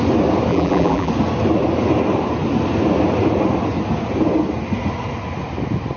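Tokaido Shinkansen N700-series train running close past, a loud steady rumble of wheels and running gear on the rails. It eases slightly near the end as the last car goes by.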